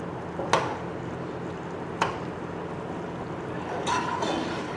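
Rice and chicken pieces simmering in stock in a cooking pot, stirred with a metal spoon that knocks sharply against the pot twice, about a second in and again a second and a half later.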